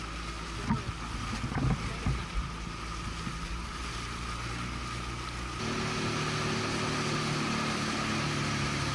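Outboard motor of a small launch running steadily under way, with water rushing past the hull and wind on the microphone; a few knocks in the first few seconds, and the motor gets louder about six seconds in.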